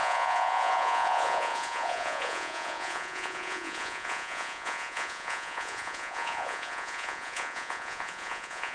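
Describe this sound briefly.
Audience applauding steadily throughout.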